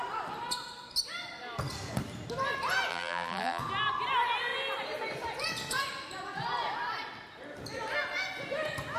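Volleyball players calling and shouting to each other during a fast rally, with sharp smacks of the ball being passed, set and hit, echoing in a large gym.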